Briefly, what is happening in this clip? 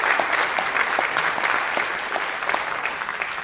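Audience applauding steadily right after the piece ends.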